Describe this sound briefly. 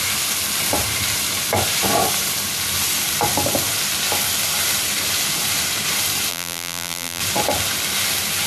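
Diced carrots, beans and green peas frying in oil in a nonstick kadai give a steady sizzle while a spatula stirs them.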